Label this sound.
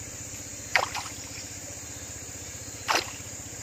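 water splash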